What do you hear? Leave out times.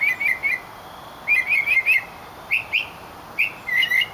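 Northern mockingbird singing, really loud: a run of varied chirping phrases, first as quick strings of repeated notes.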